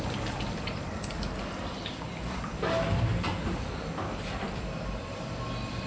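Metal ladles clinking and scraping in a large aluminium pot of simmering paya broth, over a steady low rumble, with a few short knocks and a slightly louder stretch about three seconds in.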